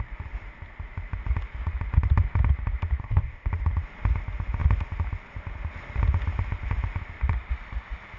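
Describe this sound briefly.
Wind buffeting the microphone of a camera on a moving bicycle, a steady rush with gusty low rumbling.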